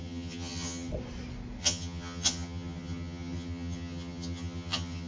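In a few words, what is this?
phone display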